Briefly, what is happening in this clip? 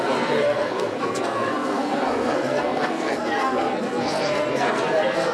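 Many people talking at once in a large hall: a steady hubbub of overlapping conversation with no single voice standing out.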